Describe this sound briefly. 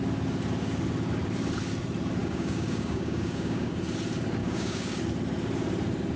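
Motorboat engine running steadily at speed, with rushing water and gusts of wind on the microphone.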